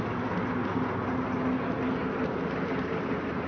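Steady outdoor background noise with a low, even hum and no distinct events.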